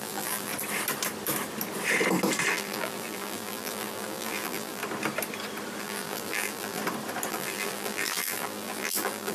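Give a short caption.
Socket tools working on a Porsche Macan's front brake caliper bolts.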